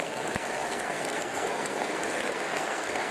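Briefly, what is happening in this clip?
Large audience applauding steadily, a dense, even round of clapping.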